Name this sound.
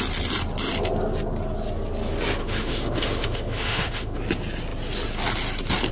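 fabric rubbing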